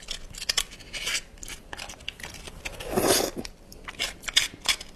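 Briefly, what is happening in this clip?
Close-miked eating of crab: chewing and biting, with irregular crunches and cracks of crab shell being broken apart by hand.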